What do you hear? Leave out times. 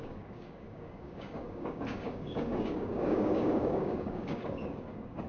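Running noise of a JR East E127-series 0 electric train (Toyo GTO-VVVF), picked up near the floor of its motor car: a steady rumble with sharp wheel clacks over rail joints.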